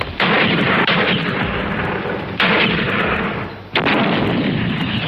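Three heavy artillery blasts, about a half, two and a half and four seconds in, each dying away over a second or two.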